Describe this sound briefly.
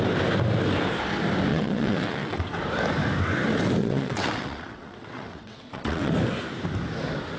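Skateboard wheels rolling over a wooden bowl, the rumble swelling and fading as riders carve up and down the walls.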